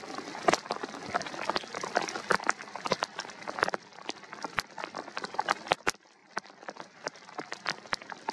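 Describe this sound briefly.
Rain: many sharp, irregular taps of drops over a soft hiss of rain on the water.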